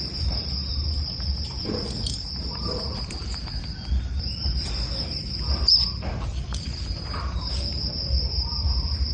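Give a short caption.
A steady high insect trill that goes on in long stretches with short breaks, over scattered faint clicks and a few short sharp sounds.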